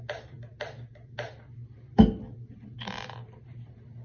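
Trigger pump-spray bottle of leave-in conditioner spray pumped three times in quick succession, short hisses about half a second apart. About two seconds in, a loud thud as the plastic bottle is set down on the counter, followed by a brief rustling hiss.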